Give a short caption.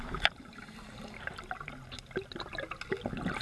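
Scuba diver breathing through a regulator.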